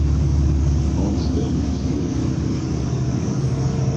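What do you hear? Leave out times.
Cummins ISL diesel engine of a 2006 New Flyer D40LF transit bus running, heard from inside the bus.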